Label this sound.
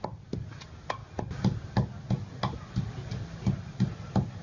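mortar and pestle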